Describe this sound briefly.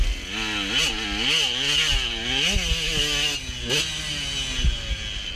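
Two-stroke engine of a KTM 125 SX motocross bike under way.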